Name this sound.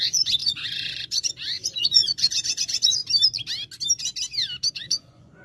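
songbird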